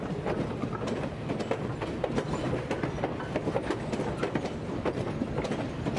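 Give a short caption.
Passenger train cars rolling past at close range: the steel wheels clatter in a rapid, irregular run of clicks over the rail joints, over a steady rumble of the train.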